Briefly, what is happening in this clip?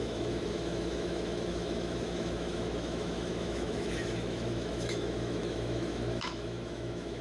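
Steady hum of a rolled-ice-cream cold plate's refrigeration machinery, with faint scraping as a spatula pushes the frozen ice cream into rolls.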